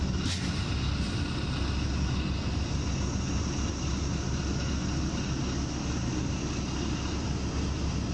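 Inside a 2006 New Flyer D40LF diesel bus under way: the Cummins ISL diesel engine and road noise make a steady, loud low rumble, with a brief click about half a second in.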